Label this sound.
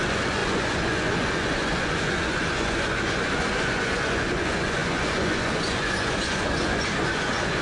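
freight train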